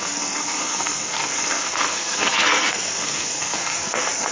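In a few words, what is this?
bicycle tyres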